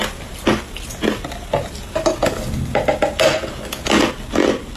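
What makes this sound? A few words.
ice eating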